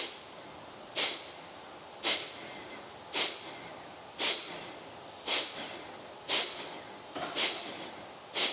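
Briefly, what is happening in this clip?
Kapalabhati breathing.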